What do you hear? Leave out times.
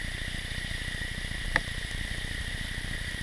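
Steady rushing of shallow river rapids.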